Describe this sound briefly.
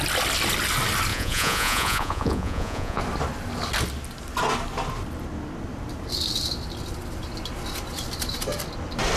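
Water from a sink sprayer runs onto cut pork in a plastic basket in a stainless steel sink.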